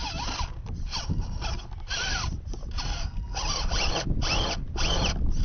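RC rock crawler's electric motor and gear train whining in a quick series of short throttle bursts, the pitch rising and falling with each burst as the truck crawls over rocks.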